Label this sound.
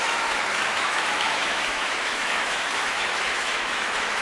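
applause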